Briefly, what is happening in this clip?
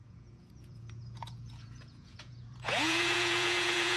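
Small metal parts and hand tools clicking and tapping as fittings are handled, over a faint pulsing hum.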